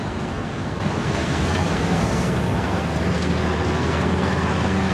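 Steady engine drone, a low hum under a rushing noise, growing a little louder about a second in and then holding.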